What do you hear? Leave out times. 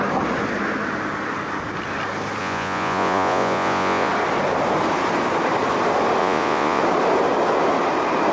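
Odakyu electric trains running past on the line, with steady running noise and wheels clattering over the rail joints.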